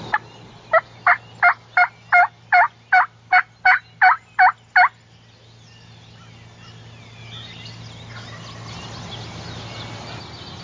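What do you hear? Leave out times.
Wild turkey calling.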